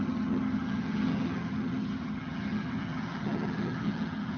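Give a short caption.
Self-propelled forage harvester chopping maize, its engine and chopper running with a steady low hum, alongside a tractor pulling the silage trailer.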